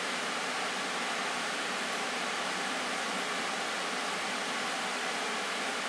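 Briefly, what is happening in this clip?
Hobart HBA2G double rack gas oven running a bake cycle.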